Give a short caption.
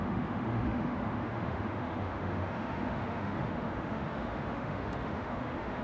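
Jet engines of a taxiing Embraer E175 running at low taxi power, heard from a distance as a steady rush.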